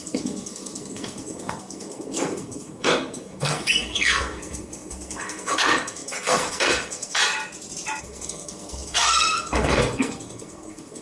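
Squeaks, scrapes and knocks of hand screen printing: a squeegee dragged through ink across a mesh screen and the press and print being handled. The burst of squeaks and knocks comes in the middle, including a short rising squeak.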